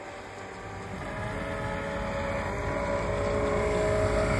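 Homemade RC air boat's twin brushless quadcopter motors and propellers whining at speed, growing louder from about a second in.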